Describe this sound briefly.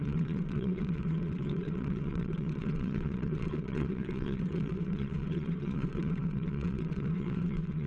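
Wind and road noise on a bicycle-mounted action camera's microphone during riding: a loud, steady rush with a low drone underneath.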